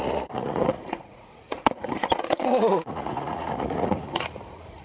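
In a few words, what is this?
skateboard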